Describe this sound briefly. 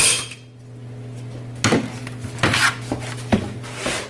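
Electric drill boring into square steel tubing clamped in a vise.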